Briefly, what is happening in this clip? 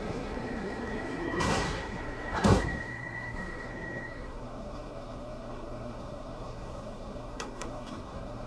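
Stockholm metro train at a station.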